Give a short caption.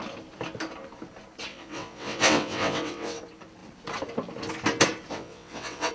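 Irregular knocks and rattles from a metal hand truck and the handling of wooden furniture as movers come in for tables.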